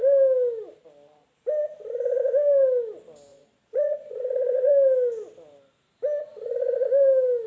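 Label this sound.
dove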